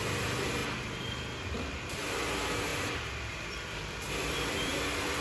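Pressure washer running: its pump hums steadily under the hiss of the water jet, the level shifting every second or so. It stops abruptly near the end.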